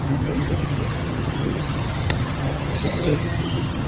Ditchling Common, Hassocks, UK - Lazing in a park on a summers day
Recorded while eating a picnic. People, dogs, insects and planes pass by.
England, United Kingdom, 31 May, 12:55